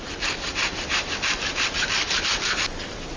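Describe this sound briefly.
Hand saw cutting through wood.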